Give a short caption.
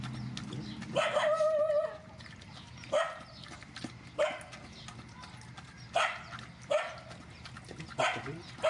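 Young puppy crying.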